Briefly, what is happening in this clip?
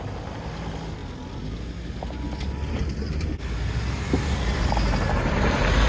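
Mahindra Thar's petrol engine revving as the SUV slides in circles, its tyres scrabbling on loose dry dirt and grass.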